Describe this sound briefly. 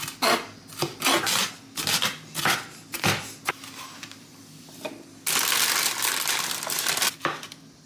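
Chef's knife chopping red bell pepper and tomato on a cutting board.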